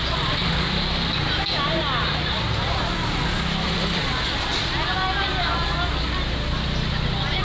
Xinxing St., Dounan Township - walking in the Street
Walking in the traditional market